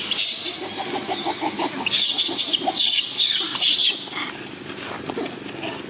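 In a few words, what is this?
monkey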